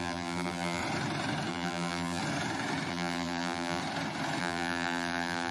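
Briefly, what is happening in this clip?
Fiat 480 tractor's three-cylinder diesel engine running steadily as it drives a front-mounted reaper through standing wheat.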